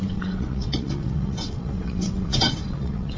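Spoon and fork clicking lightly against a plate while eating, with one sharper click about two and a half seconds in, over a faint steady low hum.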